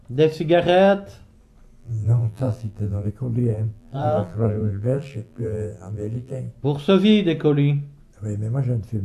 Mettet, Belgique - Robert Cheverier
Robert Cheverier was a fighter in the Saint-Heribert bunker. In may 1940, german fighters won the battle, the belgian fighters were deported in Dresden. Robert Cheverier talks about his life inside the bunker and the deportation. He's 95 years old and deaf, so we have to speak very loudly as to be understood.
Françoise Legros is the owner of the Saint-Héribert bunker in Wepion village. Robert Cheverier is the last alive fighter of the Saint-Héribert underground bunker.